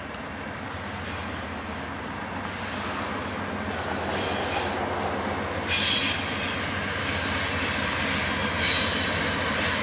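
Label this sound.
freight train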